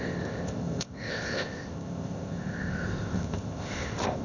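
Plastic wiring-plug clips on a car's fuse box module being pried with a small pick. There is a sharp click about a second in and a few smaller clicks near the end, over steady background noise.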